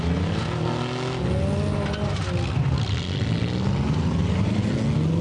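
Several front-wheel-drive demolition derby cars running and revving at once, their engine pitches rising and falling as they push against each other, over a steady mix of engine noise.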